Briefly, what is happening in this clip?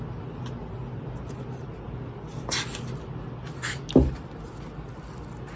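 Handling of a paperback manga volume.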